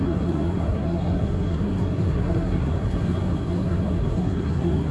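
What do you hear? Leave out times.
Scania L94UB city bus's engine droning steadily at an even pitch, with tyre and road noise, heard inside the passenger cabin while the bus cruises.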